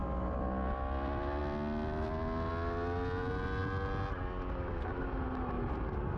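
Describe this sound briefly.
Yamaha R1 inline-four heard from on the bike at race pace, over wind rush.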